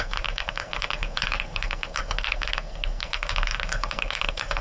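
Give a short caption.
Continuous typing on a Freya Ultra custom mechanical keyboard with factory-lubed Cupid linear switches and GMK keycaps.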